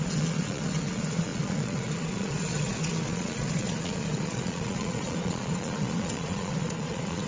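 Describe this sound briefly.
Battered chicken pieces deep-frying in hot oil: a steady, dense sizzle with constant fine crackling.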